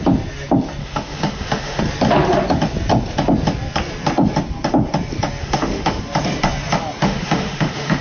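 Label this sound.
hammer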